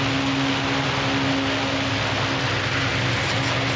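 Steady background hiss with a faint low hum. Near the end, a few short, high scratchy strokes of a marker writing on flipchart paper.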